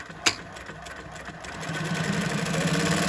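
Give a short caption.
JUKI LH-3528A double-needle lockstitch industrial sewing machine stitching through layered denim.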